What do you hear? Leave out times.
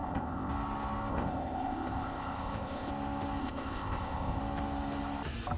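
DN Solutions BVM 5700 vertical CNC mill cutting a dovetail in annealed A2 steel with a dovetail cutter under flood coolant: a steady spindle and cutting drone with several held tones over the hiss of the coolant spray.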